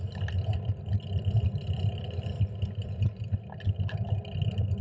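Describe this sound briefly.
Steady wind rush and road rumble from a fixed-gear bicycle riding along a street, heard through a handlebar-mounted camera, with scattered short knocks from bumps in the road.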